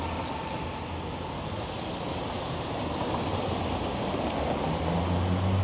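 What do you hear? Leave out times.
City street traffic.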